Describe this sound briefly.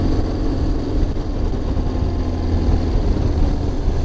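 Motorcycle engine running while riding.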